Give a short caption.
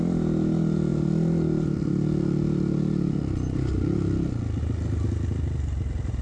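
Kawasaki KLX dirt bike's single-cylinder four-stroke engine running under way, heard close up from the bike, revs rising and falling with the throttle over rough ground.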